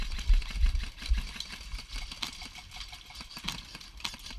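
Low rumble of wind buffeting a head-mounted camera's microphone, heaviest in the first second and a half. A few single sharp cracks of airsoft rifle shots come at intervals of roughly a second.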